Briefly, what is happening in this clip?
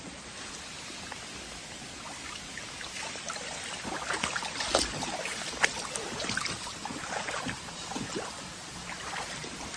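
Feet wading through shallow river water over a stony bed.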